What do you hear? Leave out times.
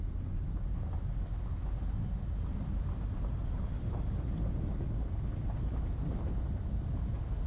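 Car driving, heard from inside the cabin: a steady low rumble of engine and tyres on the road, with frequent small rattles and knocks.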